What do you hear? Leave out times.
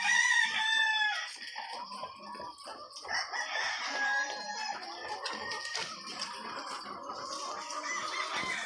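A flock of caged white laying hens clucking and calling.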